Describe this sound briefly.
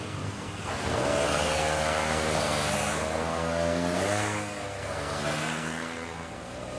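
Several maxi-scooter and motorcycle engines revving and accelerating away, their pitch rising and falling with the throttle.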